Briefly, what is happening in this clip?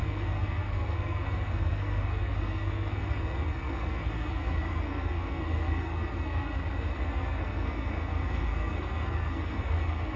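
Cessna 172's piston engine and propeller in cruise flight, a steady unbroken drone heard from inside the cockpit.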